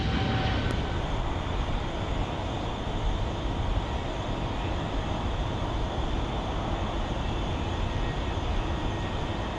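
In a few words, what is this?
jet airliner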